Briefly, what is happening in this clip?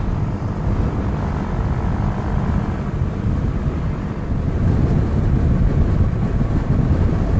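Kawasaki W650 parallel-twin motorcycle engine running at highway cruising speed, heard from the rider's seat, with heavy wind rush on the microphone.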